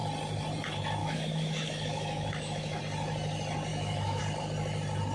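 Heavy diesel engine of a JCB backhoe loader running steadily with a low hum, with a few faint light clicks through it.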